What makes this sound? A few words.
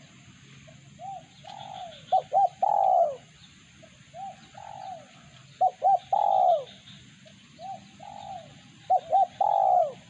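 dove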